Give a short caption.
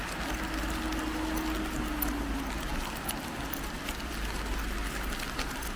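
Outdoor rain ambience: a steady hiss of rain with scattered sharp drop ticks, over a deep low rumble.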